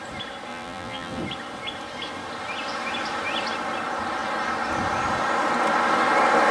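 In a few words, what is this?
birds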